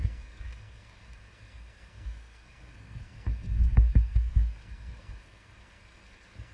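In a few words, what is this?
kayak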